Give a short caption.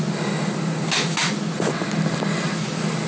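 Two quick mouse clicks.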